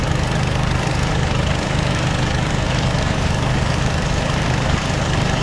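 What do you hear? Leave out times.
Tuman-3 self-propelled sprayer's engine idling steadily with a low, even hum while its tank is being filled with water.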